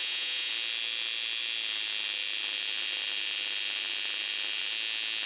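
Homemade transistor-and-transformer fishing-machine inverter running under a 200-watt bulb load, giving off a steady high-pitched whine.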